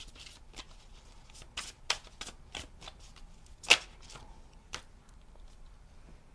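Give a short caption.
Tarot deck shuffled by hand: a quick run of card flicks and riffles.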